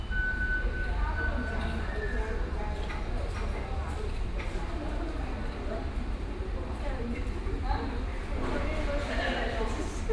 Fuxinggang Station, Taipei - On the platform
In the MRT station platform, Waiting for the train
Binaural recordings, ( Proposal to turn up the volume )
Zoom H4n+ Soundman OKM II
北投區, 台北市 (Taipei City), 中華民國, 16 February 2014